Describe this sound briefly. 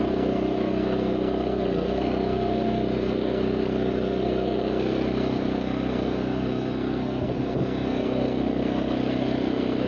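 Small gasoline engine of a 20-ton Powerhorse horizontal dual-split log splitter running steadily, driving the hydraulic pump while logs are split. Its note changes briefly a few times, as the hydraulic load comes and goes.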